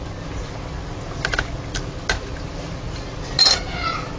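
A few light clicks and taps of a laptop processor being lifted out of its mainboard socket and set down on a workbench, the sharpest tap about three and a half seconds in.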